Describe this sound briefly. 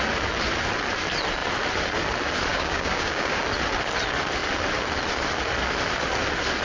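Heavy rain falling steadily, a dense even hiss.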